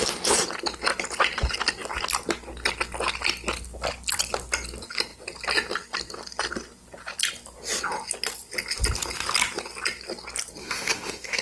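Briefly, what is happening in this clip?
Close-miked chewing and crunching of food, with crisp bites of fried cheese dumplings: many short crackles and clicks.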